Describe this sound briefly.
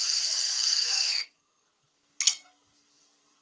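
Woodturning tool cutting a spinning wooden blank on a lathe as it is shaped into an egg.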